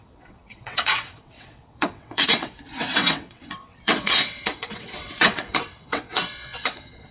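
A series of irregular clicks, knocks and short scrapes, about a dozen spread unevenly, with a brief ringing clink about six and a half seconds in.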